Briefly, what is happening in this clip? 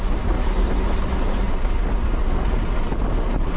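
Inside a Tesla Model 3 Performance at track speed: loud, steady road, tyre and wind noise, with the electric motor's whine gliding down and up in pitch as the car slows for corners and accelerates out of them.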